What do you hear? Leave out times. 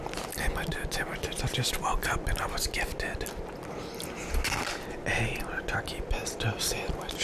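Close-miked biting and chewing of a sandwich held in a paper sleeve: wet mouth clicks and crackles.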